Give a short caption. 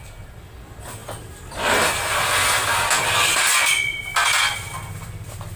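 Scrap metal being handled.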